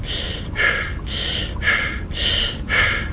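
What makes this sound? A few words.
breathing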